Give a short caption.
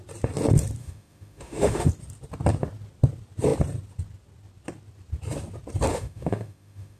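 Embroidery floss being drawn through cross-stitch fabric again and again.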